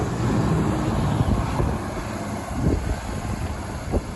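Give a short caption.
Volvo G930B motor grader plowing snow as it passes close by.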